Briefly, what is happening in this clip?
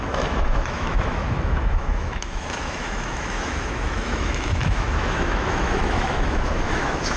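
Ice skate blades carving and scraping on the rink ice as the skater moves, with wind rushing over the microphone. A few sharp clacks stand out over the steady scraping, typical of hockey sticks and puck.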